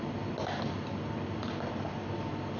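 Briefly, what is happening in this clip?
Scattered sharp clicks and knocks of kitchen containers and utensils being handled and set down on a stone countertop.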